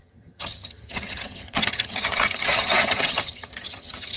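A heap of costume jewelry being shifted and gathered by hand: seed beads and metal pieces clattering and clinking in a dense run of small clicks, starting about half a second in.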